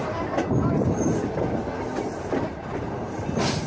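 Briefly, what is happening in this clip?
Passenger train pulled by Norfolk and Western steam locomotive No. 475, heard from inside a coach: steady rumble and clacking of the wheels over the rail joints.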